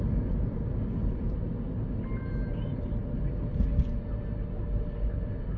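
Steady low rumble of a car moving along a road, heard from inside the cabin: tyre and engine noise.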